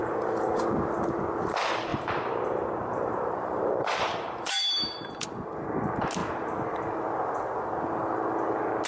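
Two muffled shots from a suppressed Nagant M1895 revolver firing subsonic rounds. Each shot is almost covered by the ringing clang of the bullet slamming a steel target, about halfway through and again near the end. The steel is louder than the gun. A steady low hum runs underneath.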